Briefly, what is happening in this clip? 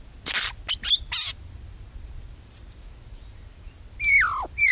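Lyrebird singing at close range.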